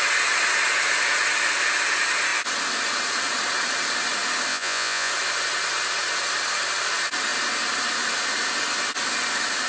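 Hair dryer blowing steadily as part of a heavy load of about 105 amps drawn through an inverter from a 12.8 V LiFePO4 battery. The rush is broken by four very brief dips.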